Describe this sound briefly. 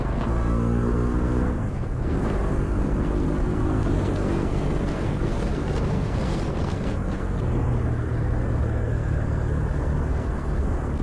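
A vehicle engine running on the move under heavy wind buffeting on the microphone, its pitched engine note rising and fading several times.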